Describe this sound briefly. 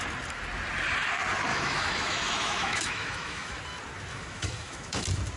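Burning Chevrolet Sonic.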